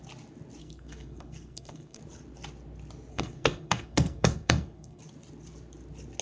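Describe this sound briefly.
Butter slime being kneaded and squeezed between the hands, giving irregular sharp clicks and pops of trapped air.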